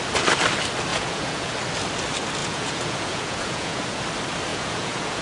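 Steady rushing outdoor background noise, like flowing water, with a few brief scraping rustles in the first second.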